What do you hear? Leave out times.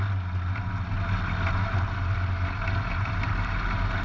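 Briggs & Stratton LO206 single-cylinder four-stroke kart engine running hard at racing speed.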